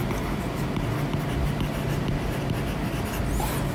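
A stylus writing on a tablet's glass screen: faint, scattered taps and light scratches as a word is handwritten.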